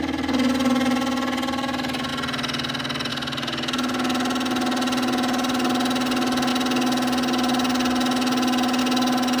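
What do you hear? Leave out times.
Small milling machine running steadily while a dovetail cutter cuts into a metal block, a constant machine hum with many overtones.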